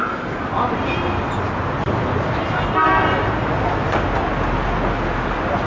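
A single short horn toot about two and a half seconds in, the loudest sound here, over a steady low murmur of voices and room noise.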